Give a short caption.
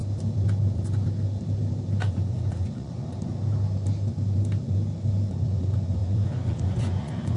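A steady low hum.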